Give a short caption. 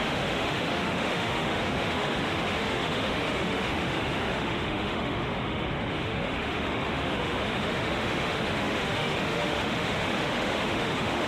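Loud, steady rushing wind noise from airflow buffeting the microphone of a camera on a model glider in flight, with no motor tone to be heard.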